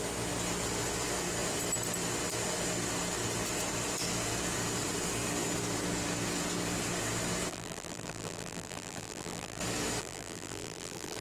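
Steady hum of running lab machinery, the plasma etch system's vacuum pumps and cooling fans, with several constant low tones and a faint high whine.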